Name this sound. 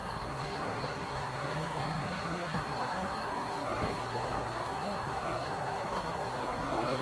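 cricket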